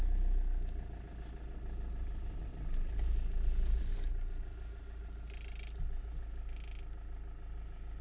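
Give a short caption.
A vehicle engine idling steadily.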